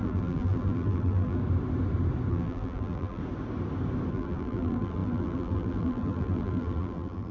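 Car travelling along an open road: a steady, loud low rumble of tyre and wind noise.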